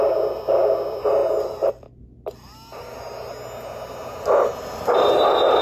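Model steam locomotive's chuffing sound, about two chuffs a second, cutting out briefly about two seconds in. From about five seconds in, the train's wheels rumble and clatter along the tinplate track, louder, with a thin high ring.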